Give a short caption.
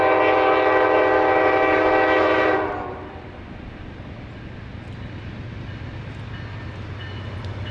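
Amtrak passenger train pulled by two GE Genesis diesel locomotives.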